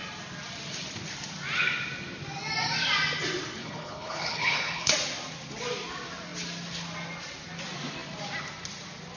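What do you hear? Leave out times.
Children's voices calling and chattering, over a steady low hum.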